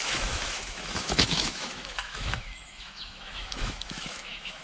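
Footsteps and rustling of leafy brush as someone pushes through forest undergrowth, busiest in the first half. A few short, falling bird chirps come in about two and a half seconds in.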